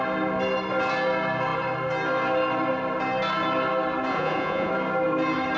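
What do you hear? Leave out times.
Church bells of Bern's Heiliggeistkirche ringing together in a full peal, their strikes overlapping into a steady, unbroken wash of ringing tones.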